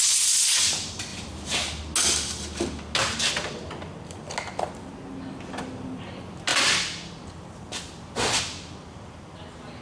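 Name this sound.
air blow gun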